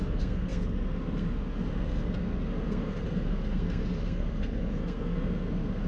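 Semi-truck's diesel engine idling, a steady low hum heard inside the cab, with faint clicks from a plastic takeout container being opened and handled.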